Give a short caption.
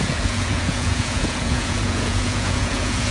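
Long-tail speedboat's engine running steadily at speed, with a constant low drone and the hiss of water spraying and rushing past the hull.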